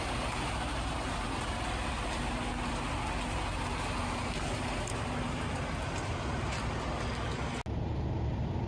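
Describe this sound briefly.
Semi-truck engine running, heard outside beside the trailer.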